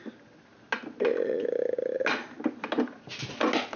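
Small cosmetic containers being handled and rummaged through. A click, a buzzy scrape of about a second, a sharp snap, then a quick run of small clicks and clatter near the end.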